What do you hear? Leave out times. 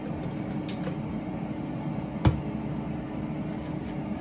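A kitchen appliance's fan running with a steady, even hum and a constant low tone.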